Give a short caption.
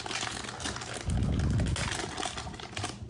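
Wrapper of a 2020 Prestige football card pack crinkling and crackling as it is torn open and the stack of cards is pulled out.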